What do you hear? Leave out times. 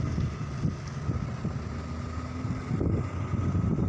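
Engine and road noise of a moving vehicle heard through an open window, with wind buffeting the microphone.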